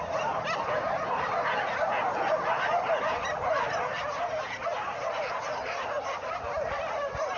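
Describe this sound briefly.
A large pack of dogs yelping and barking all at once in a dense, continuous chorus of overlapping high calls.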